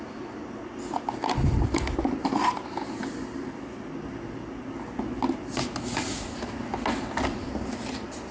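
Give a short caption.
Die-cast toy car blister packs being handled: the plastic blisters and cardboard backing cards click and crinkle in the hands in scattered short bursts.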